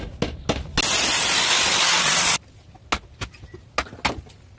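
Hammer blows on a red-hot dao blade on a steel-rail anvil, then a loud steady steam hiss of about a second and a half that stops suddenly, as the hot blade is quenched. After it come a few scattered sharp knocks of a dao cutting green bamboo on a wooden block.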